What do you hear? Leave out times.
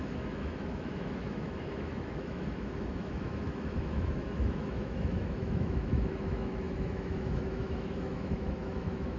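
Steady low rumble of heavy construction machinery, diesel engines of the cranes and rigs running.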